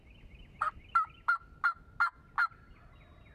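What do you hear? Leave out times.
Wild turkey yelping: four series of sharp, evenly spaced yelps, four to eight notes each, with fainter gobbles rattling in between.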